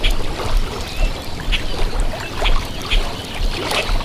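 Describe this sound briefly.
Topwater duckling lure with a buzz blade being reeled across a river, splashing and gurgling on the surface in small, irregular splashes. Wind rumbles on the microphone underneath.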